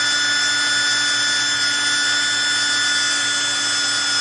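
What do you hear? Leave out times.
Small handheld rotary tool running steadily with a high whine, driving a tiny drill bit through the plastic axle truss of an SCX24 1/24-scale crawler.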